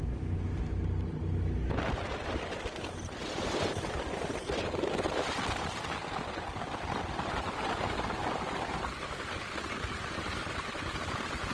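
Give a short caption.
Fountain 42 Lightning powerboat running across open water.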